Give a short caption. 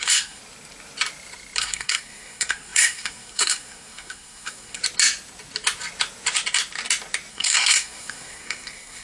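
Small steel parts clicking and scraping in a Mossberg 500 shotgun receiver as the shell stops are worked back into place by hand: irregular clicks and light knocks.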